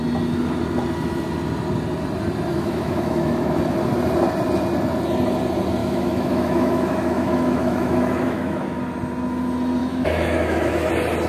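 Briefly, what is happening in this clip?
Cat 330 GC excavator's diesel engine and hydraulics working under load, the engine note rising and falling as it digs and swings.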